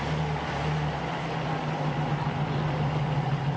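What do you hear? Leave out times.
Chicken pieces sizzling and bubbling as they deep-fry in a large wok of oil over a gas burner, with a steady low rumble underneath.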